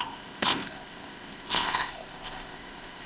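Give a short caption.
Light rain falling as a faint, steady hiss.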